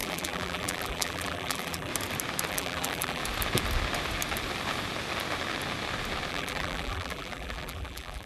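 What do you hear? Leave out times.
Rain falling on a surface.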